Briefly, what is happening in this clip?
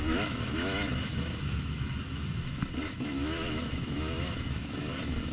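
2014 KTM 250 XC-W single-cylinder two-stroke dirt bike engine, ridden at low throttle with a couple of sharp knocks.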